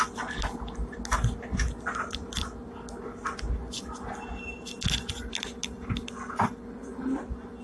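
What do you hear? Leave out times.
Hong Kong tram No. 120, a replica fifth-generation car, running slowly: irregular clatter and knocks from the car body and the wheels on the rails over a steady low hum.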